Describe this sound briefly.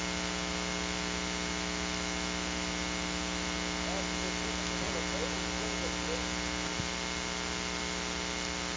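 Steady electrical mains hum and hiss, a buzzing stack of many even tones that does not change.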